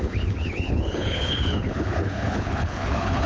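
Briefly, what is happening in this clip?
Off-road 4x4 engines running hard at high revs through deep mud and water, with a constant splashing wash and wind on the microphone.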